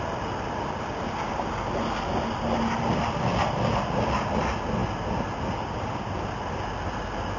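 Steady rush and rumble of a First Great Western HST's coaches passing on the nearby line, wheels running on the rails, swelling slightly about two and a half to four and a half seconds in.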